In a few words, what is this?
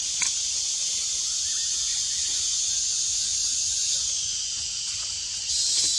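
insects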